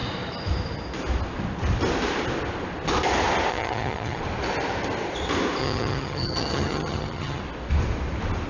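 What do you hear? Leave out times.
Squash court sounds: sharp knocks of the ball and footfalls.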